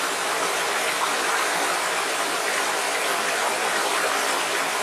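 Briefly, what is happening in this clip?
Small rocky stream running over stones in shallow riffles.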